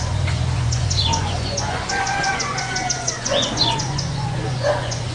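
Birds calling outdoors: rapid high chirps and short call notes, with a rooster crowing about two seconds in, over a steady low hum.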